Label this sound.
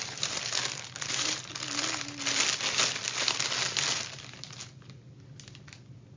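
packaging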